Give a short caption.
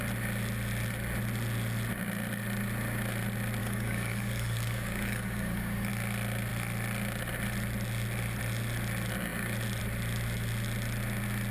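John Deere D140 lawn tractor engine running steadily at one speed, heard close up, while it drives its snowblower attachment.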